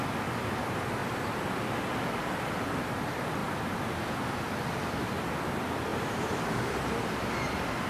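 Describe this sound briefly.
Steady city background noise heard from a rooftop: a low, even rumble of distant traffic.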